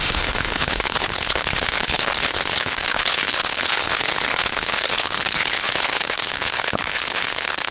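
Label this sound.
firework battery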